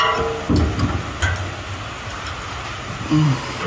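Steel combination wrench clinking against a nut on the chipper drum as its box end is fitted, pulled and refitted to undo the nut: a few sharp metallic clicks, some with a brief ring, mostly in the first second and a half.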